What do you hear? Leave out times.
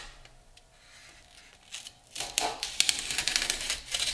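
Cardboard being handled and cut with a utility knife for a template: a run of sharp, irregular rustles and snicks.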